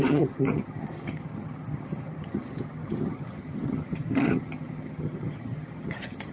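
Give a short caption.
Small dog play-growling as it mouths and tugs at a hand.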